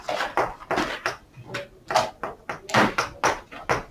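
Chalk on a chalkboard while words are written: a quick, irregular series of taps and short scratchy strokes.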